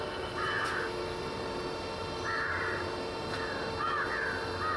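A crow cawing repeatedly: about five short, harsh caws, two of them in quick succession near the middle.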